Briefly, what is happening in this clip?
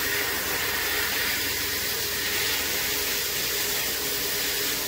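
Steady hiss of a blasting cabinet's air nozzle spraying abrasive onto an aluminium cylinder head.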